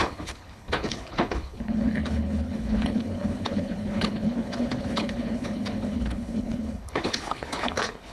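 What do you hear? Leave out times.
Cobra Class 3 industrial leather sewing machine stitching through heavy vegetable-tanned leather.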